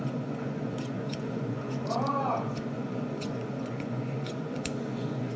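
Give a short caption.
Scattered small plastic clicks and taps as a small plastic toy race car is handled and moved on a tabletop, over a steady low hum.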